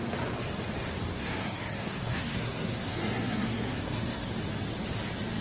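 Walkera V120D02S micro RC helicopter in flight: a high-pitched rotor and motor whine that wavers up and down in pitch about once a second, over a steady rushing background noise.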